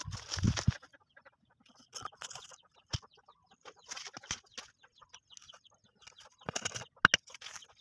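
Bursts of rustling and scraping with a few sharp knocks as hollow clay bricks and dry sticks are handled on dirt ground, with a thin high tone faintly in the background.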